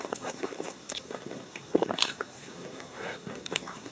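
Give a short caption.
Close-up mouth sounds of someone eating chocolate layer cake with cream: soft bites, with wet, clicking chewing between them.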